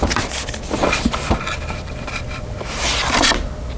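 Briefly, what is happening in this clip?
Paper rustling, with sharp flicks as a folded instruction leaflet and a small manual are handled and their pages turned.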